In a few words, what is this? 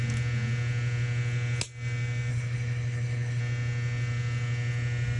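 electrical hum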